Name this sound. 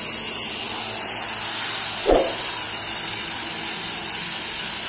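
pressure washer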